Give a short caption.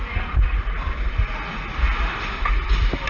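Ice skate blades scraping and gliding on rink ice, with scattered sharp clacks of hockey sticks and puck.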